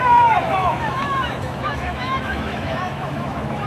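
Spectators' voices and shouts along the touchline, not made out as words, strongest in the first second or so, over a steady low hum.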